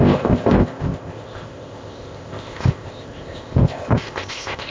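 Cats bumping and pawing at a camera on the sofa, giving dull thumps and rubbing on the camera body: three close together in the first second, more near three and four seconds in, over a steady low rumble.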